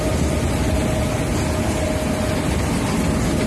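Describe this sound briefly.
Seed-cleaning sieve machine with its suction hose, running steadily: a constant mechanical rushing noise with a steady mid-pitched whine throughout.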